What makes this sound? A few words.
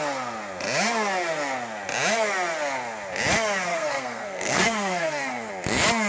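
motorcycle engine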